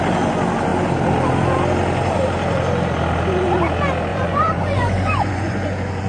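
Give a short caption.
Mahindra 575 tractor's diesel engine running hard under load.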